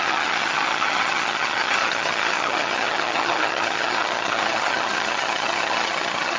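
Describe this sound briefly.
Vintage Massey Ferguson tractor engine running steadily under load as it pulls a mounted plough through stubble.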